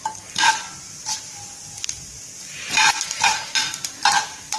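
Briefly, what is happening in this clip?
Mustard seeds crackling and popping in hot oil in a stainless steel frying pan, with a spoon stirring and scraping against the pan.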